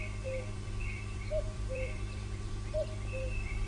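Birds calling: a low two-note falling call repeats about every second and a half, with higher chirps between, over a steady low hum.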